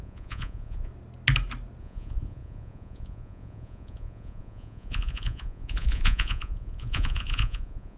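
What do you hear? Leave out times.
Computer keyboard being typed on in several short bursts of keystrokes.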